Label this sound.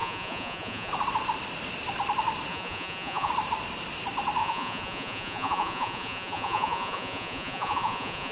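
animal call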